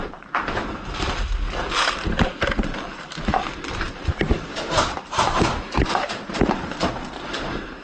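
Irregular footsteps and knocks of gear, a sharp knock every second or so.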